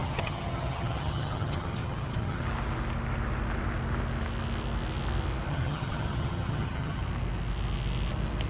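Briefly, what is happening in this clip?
Tiny Telco CO2 engine of a free-flight model airplane buzzing steadily in flight overhead.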